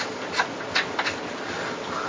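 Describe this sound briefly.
Light scattered clicks and taps as a cabinet panel is handled and fitted onto a 1968 Shibaden SV-700 videotape recorder.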